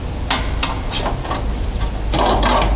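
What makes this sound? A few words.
bandsaw blade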